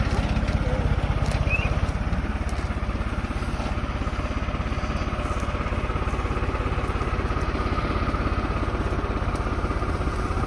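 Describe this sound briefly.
Tractor engine running steadily, driving the hydraulics of a tractor-mounted olive tree shaker.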